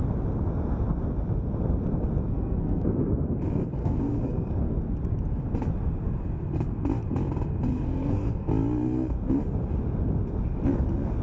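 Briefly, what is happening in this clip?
Motocross bike engine revving up and falling back again and again as the rider runs through the gears at race pace, with wind noise on the on-board microphone and frequent sharp knocks from the bike over the rough track.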